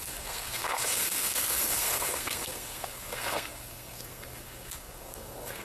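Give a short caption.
Cross-country skis swishing over packed snow, with short crunches and clicks of ski poles planted in the snow.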